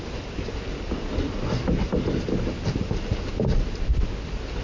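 Footsteps of a person portaging a canoe down a wet, muddy trail, with scattered soft knocks and a louder thump about three and a half seconds in.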